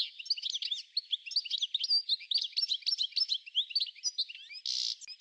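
Songbirds chirping and twittering in a busy chorus of rapid, overlapping high calls, opening with a fast trill, with two short hissy bursts near the end.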